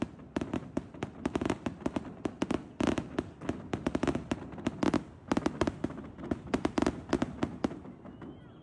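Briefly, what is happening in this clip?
Aerial fireworks.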